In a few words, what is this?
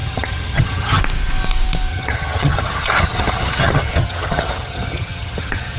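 footsteps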